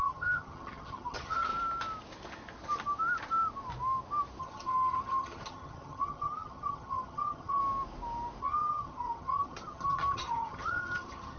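A person whistling a meandering tune in a series of short notes and slides, with a few faint clicks.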